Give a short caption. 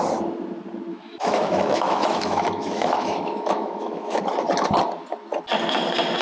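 Close handling of a small table lamp's parts: rustling of a pleated paper lampshade, with repeated light clicks and knocks of plastic socket pieces and the wooden base on a wooden table.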